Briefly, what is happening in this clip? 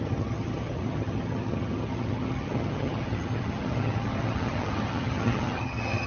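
12-series passenger train departing behind a DE10 diesel locomotive.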